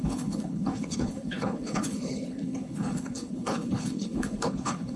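A marker writing on paper, faint: short scratching strokes and light taps at uneven intervals.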